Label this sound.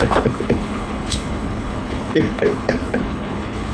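computer mouse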